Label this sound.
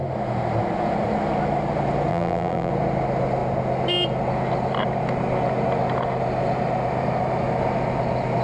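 car engine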